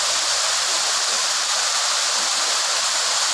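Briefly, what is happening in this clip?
Shallow rocky river rushing steadily over and around stones.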